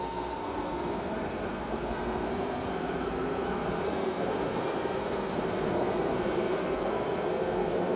S-Bahn Berlin - S-Bahn trains arrives in station (with a roof, there is noticeable echo from it) - doors opening, annoucments ("S7 nach Ahrensfelde", "Zurückbleiben bitte") closes doors and departs.